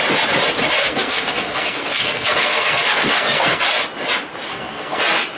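Wide flat bristle brush scrubbing oil paint across a stretched canvas: a quick series of short, hissing rubbing strokes, turning into longer sweeps in the second half.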